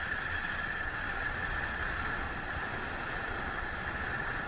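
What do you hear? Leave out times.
Wind rushing steadily over the microphone of a paraglider in flight, with a steady high-pitched tone running underneath.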